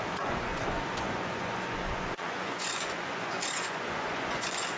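A moped seat being fitted and fastened: a sharp clunk about half a second in, then three short bursts of metallic clicking as the seat clamp under it is tightened.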